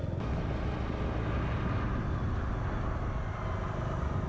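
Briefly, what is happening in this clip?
Road traffic: a nearby engine running steadily at low revs.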